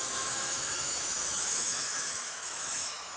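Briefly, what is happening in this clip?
Hitachi handheld circular saw, guided along a track, ripping through a sheet of MDF with a steady high-pitched cutting noise.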